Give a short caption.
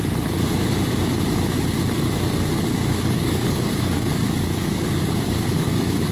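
Boeing B-17 Flying Fortress with all four Wright R-1820 Cyclone nine-cylinder radial engines running together at a steady idle while the bomber stands still.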